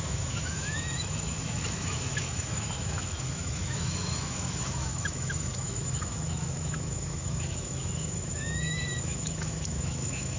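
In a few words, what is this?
monkey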